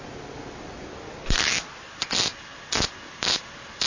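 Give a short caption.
MIG welder arc crackling in short bursts as it tack-welds dots of weld down a vertical corner seam on steel tube.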